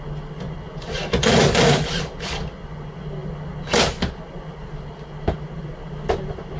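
Cordless drill driving screws into a steel door frame: a burst of about a second and a half with two loud peaks, then a shorter burst about two seconds later, followed by a few light clicks.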